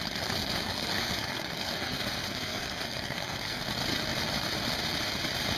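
TNT Sunflower ground fountain firework burning, its jet of sparks giving off a steady hissing spray.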